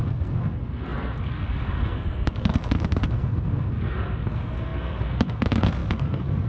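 Aerial fireworks shells bursting: a continuous low rumble of booms, with rapid clusters of crackling reports about two and a half seconds in and again about five and a half seconds in.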